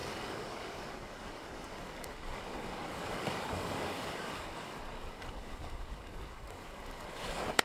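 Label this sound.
sea waves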